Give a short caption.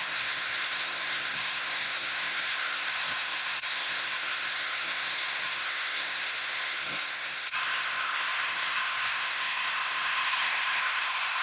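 Belt sander running with a steady high hiss while a steel razor blank cut from an old saw blade is ground on the belt. It starts abruptly.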